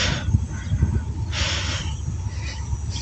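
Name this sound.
breathing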